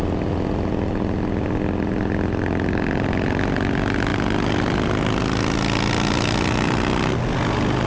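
Harley-Davidson Breakout's V-twin engine running under way, heard from the handlebars. Its note climbs slowly as the bike picks up speed, then breaks briefly about seven seconds in.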